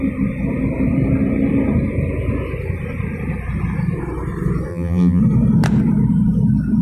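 Road noise of a moving car heard inside the cabin: a steady low rumble of tyres and engine, growing louder about five seconds in, with a single sharp click just after.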